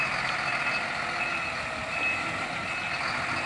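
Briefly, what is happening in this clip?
Diesel engine of a 1999 Sterling boom truck running.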